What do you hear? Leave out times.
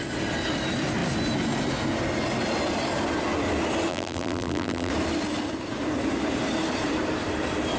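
Double-stack intermodal well cars rolling past at speed: a loud, steady rumble of steel wheels on rail, with faint high wavering squeals from the wheels.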